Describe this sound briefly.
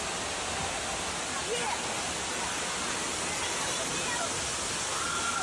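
Indoor water-park ambience: a steady rush of falling and splashing water from the slides and play structure, echoing under the roof, with scattered distant voices.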